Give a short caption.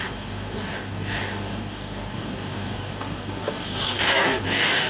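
Steady low mains hum and hiss of an old television recording.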